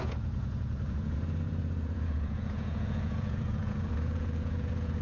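ATV engine running steadily at low revs, heard close up from the machine the camera rides on. Its low rumble swells a little twice. There is a short click right at the start.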